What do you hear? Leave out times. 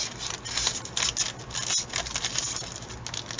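Crinkling and tearing of a trading card pack's plastic foil wrapper as it is handled and opened, with irregular high-pitched crackles.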